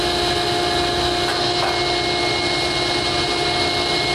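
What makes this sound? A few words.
table saw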